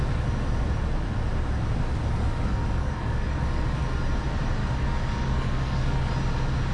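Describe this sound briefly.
Steady low drone of a car ferry's engines on the enclosed car deck, with a few faint steady tones above the rumble.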